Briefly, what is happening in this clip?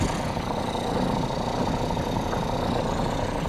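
Small Tohatsu 2.5 hp outboard motor running steadily in neutral, with its lower unit churning water in a test bucket. It is running on a power head that has just been swapped on and not run before.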